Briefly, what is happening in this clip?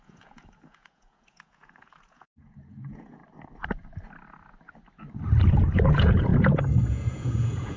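Water splashing and sloshing at the surface.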